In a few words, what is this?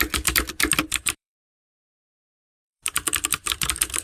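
keyboard typing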